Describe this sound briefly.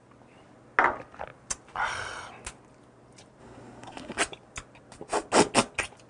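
Mouth sounds of eating soy-marinated stone crab (gejang): wet sucking and smacking at the crab shell to draw the meat out, with crunches and clicks of shell. The meat is not sucking out easily.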